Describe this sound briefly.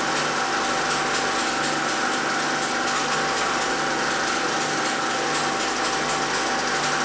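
Film projector running steadily: a continuous mechanical whir with a steady high whine and a faint regular beat underneath.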